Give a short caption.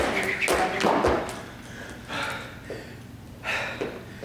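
Jump rope double unders.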